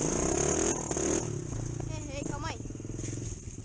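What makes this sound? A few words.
motorcycle engine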